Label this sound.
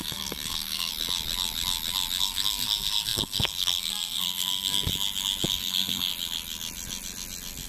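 animal chorus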